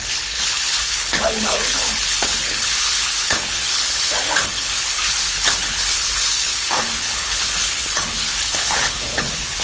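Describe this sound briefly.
Sliced beef and garlic sizzling in a hot steel wok while being stir-fried, the utensil clicking and scraping against the pan again and again.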